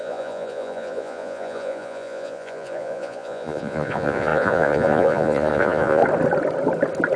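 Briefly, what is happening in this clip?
Scuba regulator breathing heard underwater.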